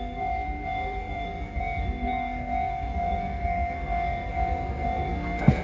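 Electric multiple-unit passenger train approaching: a low rumble and a steady, slightly pulsing whine, growing louder, with the first clicks of wheels over rail joints about five and a half seconds in.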